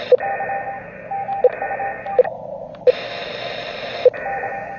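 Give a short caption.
mcHF shortwave transceiver on the 20-metre CW band.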